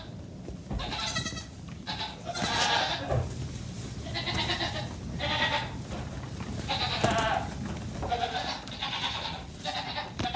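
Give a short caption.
Nigerian Dwarf goat kids, from a few days to two weeks old, bleating over and over.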